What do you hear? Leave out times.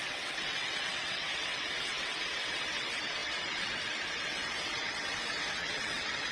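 Band sawmill at work, its vertical band blade ripping lengthwise through a large log.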